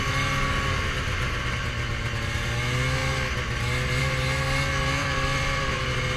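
Ski-Doo snowmobile engine running at a steady cruising speed, heard from the rider's seat along with track and wind noise. The engine note dips slightly about three seconds in, then steadies again.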